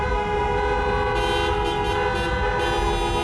Ulm, Deutschland - Crowd Cars Horn Parade World Champion League Football Germany 02
Es ist geschafft. Für die Fußballbegeiterten in Ulm und ebenso der ganzen Welt ein Event des Jahrhunderts. Ich habe es mir selbstverständlich nicht nehmen lassen und bin nach dem Sieg der deutschen Mannschaft in die City Ulms gefahren um den feiernden Menschen zu lauschen. Verrückt, wie die alle gefeiert haben. Vom Justizgebäude aus bis zumBahnhof war alles komplett verstopft, Menschen auf, in, um Autos herum, Auf Autodächern sitzend, Rufen, Schreiend, Hupend. Aufregend !
Aufgenommen wurde mit einem ORTF Setup (MKH8040) in einen Sounddevices 702T recorder
heim@rt - eine klangreise durch das stauferland, helfensteiner land und die region alb-donau